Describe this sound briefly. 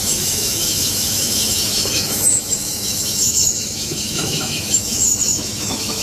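Hand-held cutting tool scraping the inside of an aluminium pan spinning on a belt-driven lathe: a steady high hiss with some squeal, over a low motor hum.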